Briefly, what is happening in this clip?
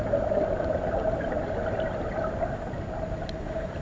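Underwater sound of a scuba dive.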